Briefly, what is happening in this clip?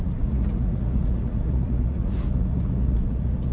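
Lorry's diesel engine running under way, a steady low drone.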